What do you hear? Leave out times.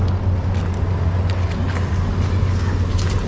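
Town street traffic: a vehicle engine running steadily with a low hum under general road noise.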